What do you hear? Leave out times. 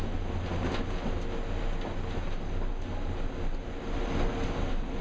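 The TI–Mirage tram car running along its guideway, heard from inside: a steady low rumble with a faint steady hum.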